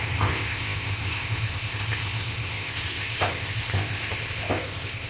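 Vegetables and holy basil sizzling in a frying pan as two wooden spatulas toss them, with a few clacks of the spatulas against the pan, the loudest about three and a half seconds in. A steady low hum runs underneath.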